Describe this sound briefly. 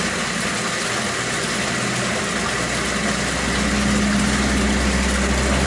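Steady hiss of running water from an aquaponics system.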